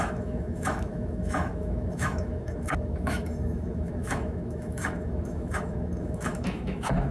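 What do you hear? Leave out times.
Chef's knife chopping parsley on a wooden cutting board.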